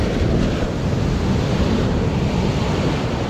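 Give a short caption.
Sea surf washing in on the beach, with wind buffeting the microphone.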